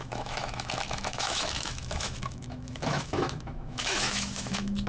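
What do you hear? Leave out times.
Cellophane shrink wrap being slit with a box cutter and peeled off a trading-card box, crinkling and tearing in irregular bursts.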